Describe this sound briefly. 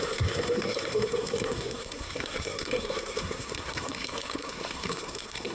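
Underwater sound picked up by a camera on a coral reef.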